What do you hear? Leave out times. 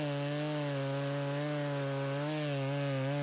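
Two-stroke gas chainsaw cutting through a maple log.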